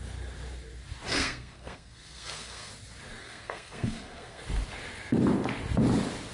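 Footsteps on a hardwood floor, about four paced steps in the last few seconds, with a single short sniff about a second in.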